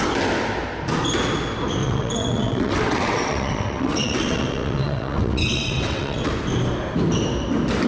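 Squash rally: the ball is struck again and again off rackets and the court walls in sharp knocks, while players' shoes give short, high squeaks on the wooden court floor.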